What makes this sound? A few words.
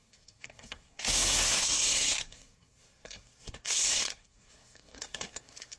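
impact wrench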